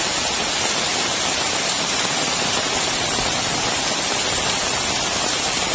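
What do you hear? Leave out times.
Heavy rain falling steadily, with runoff pouring off a roof edge and splashing onto the ground.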